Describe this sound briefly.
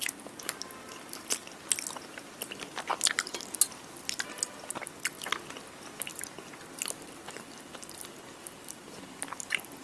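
Close-miked eating of rice and spicy fried fish and prawns by hand: steady chewing and crunching with many sharp, wet mouth clicks.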